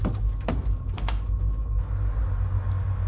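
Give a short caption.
Low, steady rumbling drone of a horror film soundtrack.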